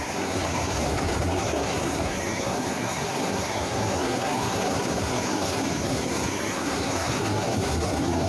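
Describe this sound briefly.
Sea surf: waves breaking and washing over rocks and up the sand in a steady rush of foaming water.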